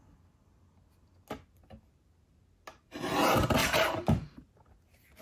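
Fiskars paper trimmer's blade slid along its rail, cutting a strip off a sheet of cardstock: a rasping cut of about a second, a little past the middle, ending in a knock as the blade stops. A few light clicks come before it as the card is set.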